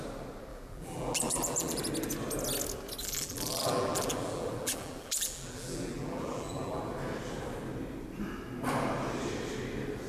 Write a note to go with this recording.
The Romeiros (Pilgrims) is a traditional spiritual ritual during lent in the island of São Miguel, Azores. This group arrived at the church Matriz around 1 pm when I was drinking my coffee in a café nearby. I've immediately grabbed my pocket size Tascam DR-05 and started recording them while they were singing at the church door. Then I followed them inside the where they prayed for a few minutes before departing for a long walk to some other part of the island.